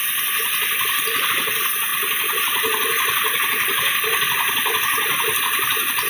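Small paddy thresher at work: rice sheaves fed against its spinning wire-toothed drum, giving a steady rushing hiss with a dense rattle of grain and straw.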